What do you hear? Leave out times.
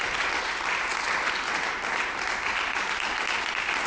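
Audience applauding.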